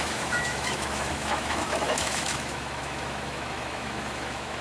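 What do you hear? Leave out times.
Volvo EC210CL excavator's diesel engine running steadily.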